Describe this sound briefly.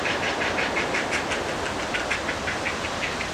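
Great blue heron chicks begging at the nest: runs of rapid, dry clicking calls over a steady background hiss.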